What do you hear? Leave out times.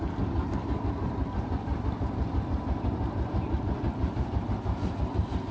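Fishing boat's engine running steadily, a fast even throb.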